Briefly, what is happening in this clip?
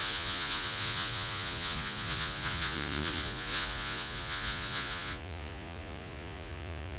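Steak sizzling over an open wood campfire, a dense hiss with a few crackles. The sizzle changes abruptly between edited shots.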